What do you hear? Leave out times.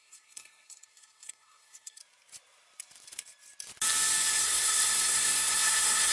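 A few faint clicks and rustles.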